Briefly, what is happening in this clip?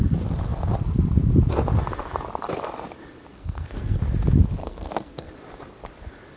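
Irregular footsteps on a dirt and gravel trail.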